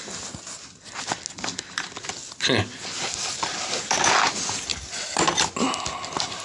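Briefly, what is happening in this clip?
Rustling and light clicks of a phone camera being handled and repositioned.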